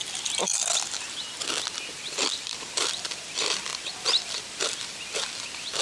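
A crisp achappam, a deep-fried rice-flour rosette cookie, bitten with a loud crackling crunch. Another crunch comes about a second later, then a run of smaller crunches as it is chewed.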